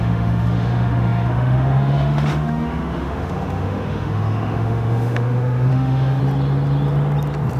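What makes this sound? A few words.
vehicle engine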